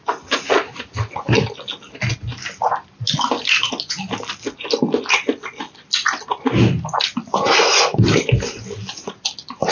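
Close-miked eating: irregular crunching and wet chewing of crispy deep-fried chicharon bulaklak (pork mesentery).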